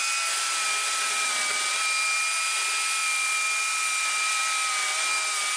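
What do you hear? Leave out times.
Oregon CS1500 electric chainsaw cutting through a seasoned log.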